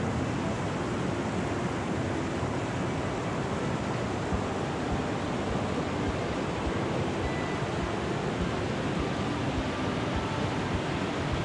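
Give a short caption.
Water cascading over bedrock in a forest stream.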